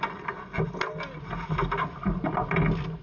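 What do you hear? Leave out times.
Irregular knocks, clunks and rattles as the occupants unbuckle their harnesses and climb out of a rock bouncer's steel tube-frame cab, bumping against the bars and seats.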